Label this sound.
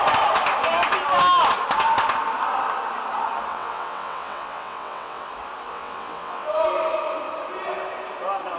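crowd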